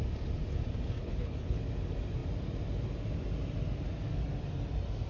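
Passenger van driving along the road, heard from inside the cabin: a steady low rumble of engine and road noise.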